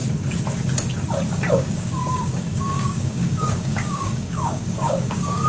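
A litter of whippet puppies whimpering and squeaking as they feed: a string of about ten short, high cries, several sliding downward, with a few faint clicks. A steady low hum runs underneath.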